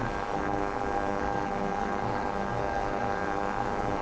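Steady electrical mains hum with a buzzy tone, starting abruptly just after the start and holding at one level without change.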